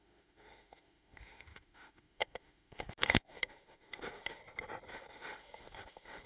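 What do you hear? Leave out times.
Clothing scraping and rustling against the camera as the angler moves over river stones.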